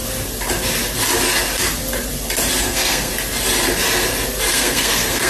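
Kitchen knife blade drawn repeatedly through a handheld knife sharpener: a series of short rasping strokes, roughly one or two a second, with a sharper scrape near the end.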